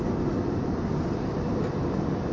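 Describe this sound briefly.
Steady cabin noise of a jet airliner in flight: the underwing jet engines and rushing airflow heard from inside the cabin as an even low rumble with a hiss above it.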